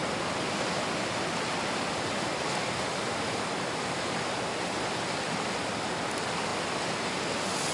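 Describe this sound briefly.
A fast, shallow river rushing over rocks, a steady roar of white water.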